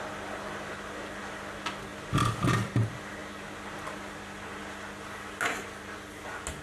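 A jar and its green plastic lid being handled: three dull knocks close together about two and a half seconds in, then two sharper clicks about a second apart near the end, over a steady low electrical hum.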